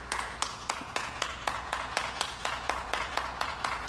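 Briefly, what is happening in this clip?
One person's slow hand clapping.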